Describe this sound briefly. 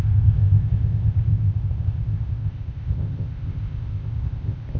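Strong wind buffeting the microphone: a loud, steady low rumble, with a few brief knocks.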